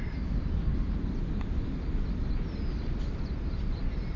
全家便利商店台東大竹店, Dawu Township - Parking in the convenience store
Parking in the convenience store, Chicken crowing, Traffic sound
Taitung County, Taiwan, 2 April